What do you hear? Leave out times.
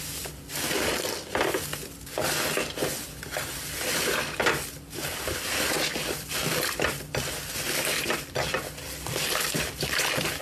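Hands squeezing and kneading slime, a dense wet squishing and crackling.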